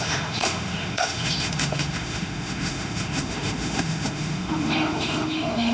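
Meat cleaver chopping through a whole fish onto a wooden chopping block: three sharp chops about half a second apart, followed by fainter taps and knocks.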